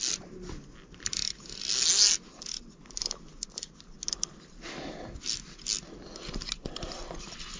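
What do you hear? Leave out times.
A fly reel and fly line being handled.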